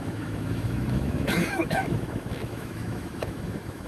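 A vehicle driving along a sandy dirt track, with a low engine and tyre rumble and wind buffeting the microphone held out of the side window. A brief sharp clatter comes about one and a half seconds in.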